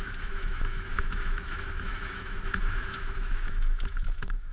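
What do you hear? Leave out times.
Heavy wind noise buffeting the microphone, mixed with the continuous rattle and clatter of a mountain bike descending a rough forest trail, tyres rolling over dirt, roots and leaves.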